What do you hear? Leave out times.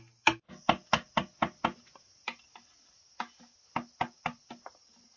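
Wooden mallet striking the back of a knife blade to chisel a hole in a green bamboo pole.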